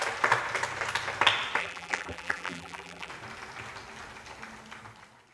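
Audience applauding, the clapping thinning out and fading, then cutting off abruptly near the end.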